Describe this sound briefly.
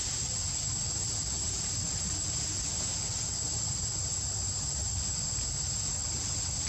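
Insect chorus droning steadily at a high pitch, over a low rumble.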